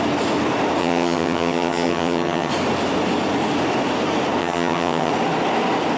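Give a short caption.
New York City subway train heard from inside the car, running through a tunnel: a loud, steady rumble of wheels and motors, with a few sharp clicks.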